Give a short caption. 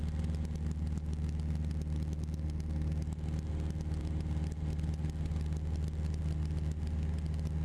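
Cessna 172's piston engine and propeller running steadily in cruise flight: a constant low drone with wind noise rushing over the outside camera.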